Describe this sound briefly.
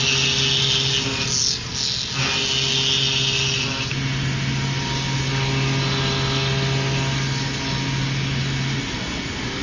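CNC milling machine cutting a steel crankshaft: a steady machine hum with stretches of high-pitched metal-cutting noise that stop and start.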